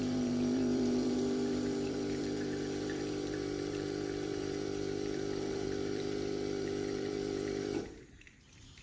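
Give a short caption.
Winci EM3102 espresso machine brewing a one-cup shot through roasted brown rice in the portafilter.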